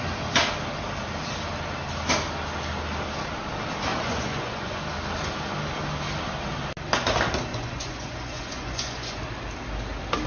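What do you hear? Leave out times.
Kitchen work: scattered knocks and clicks of pots, bowls and onions being handled, over a steady low hum.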